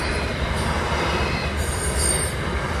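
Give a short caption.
Container freight train's wagons rolling steadily past at close range, a continuous rumble of wheels on rail.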